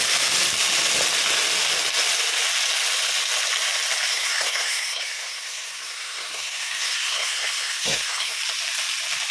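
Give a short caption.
Shredded cabbage and green vegetables dropped into hot oil in a steel kadhai, sizzling loudly the instant they go in.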